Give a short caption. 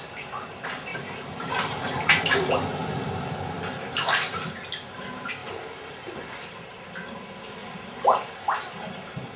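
Water in a bathtub moving and dripping, with scattered brief splashes.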